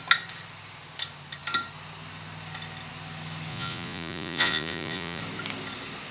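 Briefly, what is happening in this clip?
Scattered metal clinks and knocks as a differential cover is worked into place on the axle housing and its bolts are started, over a steady low hum.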